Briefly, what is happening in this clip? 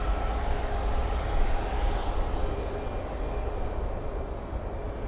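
Jet airliner's engines running close by.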